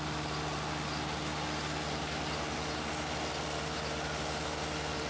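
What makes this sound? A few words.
excavator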